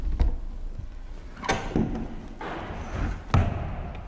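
Caravan entry door being pushed into its cutout in the wall panel: several knocks and thumps as the door frame bumps the panel, with a short scraping rustle between them. The loudest knock comes about three and a half seconds in.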